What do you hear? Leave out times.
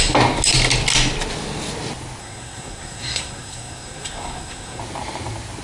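Steel tools clicking and clanking against a Dana 20 transfer case and its shift rods.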